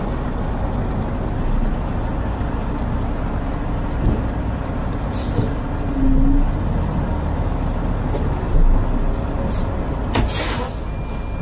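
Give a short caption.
Semi truck's diesel engine running at low speed, a steady low rumble.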